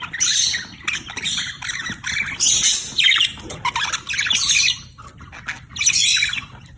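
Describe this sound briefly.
Budgerigars chattering in a long warble of quick chirps and harsh squawks, broken by short pauses: the mating call of a budgie pair mating.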